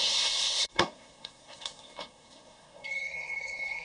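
Bacon sizzling in a frying pan, cut off about a second in. A few faint clicks follow, and about three seconds in the GE electric range's timer sounds one steady beep lasting about a second, signalling that the countdown has run out.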